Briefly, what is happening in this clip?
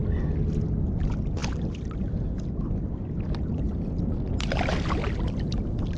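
Sea water lapping and slapping against a sit-on-top kayak's hull over a steady low rush of wind and water.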